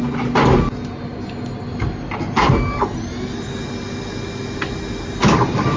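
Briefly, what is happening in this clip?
Flatbed office photocopier being used: a few clunks.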